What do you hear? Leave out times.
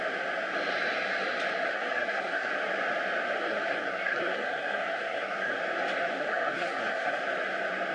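FM-B automatic laminating machine running steadily, an even mechanical hiss and hum.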